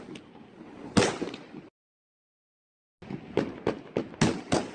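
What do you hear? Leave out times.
Consumer firework batteries firing, a rapid, continuous run of sharp bangs from launches and bursting shells.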